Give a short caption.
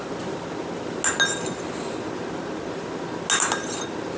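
A metal spoon clinking against a bowl as cinnamon-sugar filling is spooned out.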